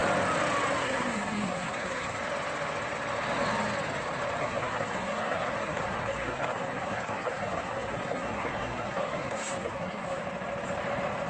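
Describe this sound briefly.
Peterbilt roll-off truck's diesel engine and hydraulic hoist pump running at raised revs with a steady whine while the hoist tips the container off.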